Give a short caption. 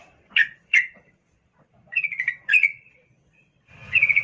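Female yellow-vented bulbul (trucukan) calling in breeding condition.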